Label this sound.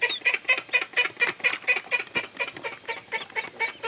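duck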